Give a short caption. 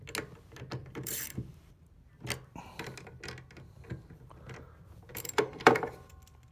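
Hand ratchet wrench clicking in short runs while bolts on a pedal extender bracket are tightened, with metal clinks of the tool against the hardware.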